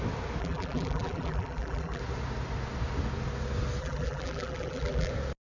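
Heavy rain pouring, with wind rumbling on the microphone and a faint steady hum underneath. It cuts off abruptly near the end, and a new outdoor recording begins.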